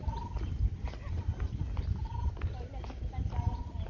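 A bird repeating a short wavering call three times, over a low wind rumble and the irregular knocks of footsteps.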